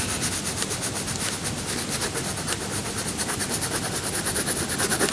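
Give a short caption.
Pencil colouring on paper: fast, repeated back-and-forth strokes filling in an area, a faint steady scratchy rubbing.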